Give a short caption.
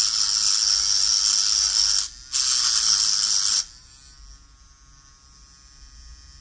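Hypograph tattoo machine running as a small electric rotary file, its burr grinding scratch marks off an aluminium edge.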